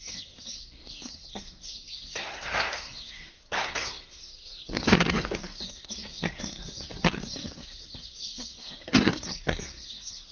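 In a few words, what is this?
water splashing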